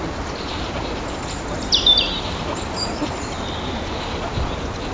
burg/wupper: sesselbahn - the city, the country & me: under a supporting tower of a chairlift
rope of chairlift passes over the sheaves, church bells, singing bird
the city, the country & me: october 15, 2011
Solingen, Germany, 15 October